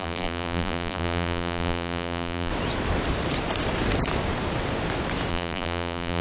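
Northern goshawk feeding at a carcass: about six short, sharp clicks and ticks of beak and tearing on the meat, the loudest a little past halfway, over a steady faint hiss.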